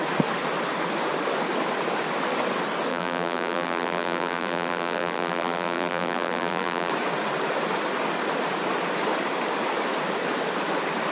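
Mountain trout stream running: a steady, even rush of flowing water.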